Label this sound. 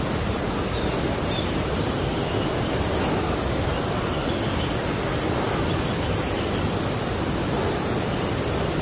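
insects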